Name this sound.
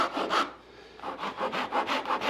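hand saw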